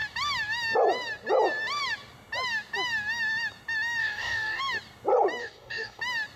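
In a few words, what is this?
whistle and dog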